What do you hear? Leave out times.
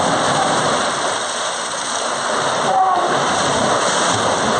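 Water rushing and splashing steadily as a hose jet sprays over an elephant standing in a bathing tank.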